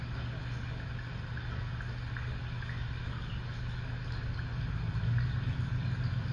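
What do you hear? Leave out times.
A steady low hum with a constant hiss over it, swelling and easing slightly but never stopping.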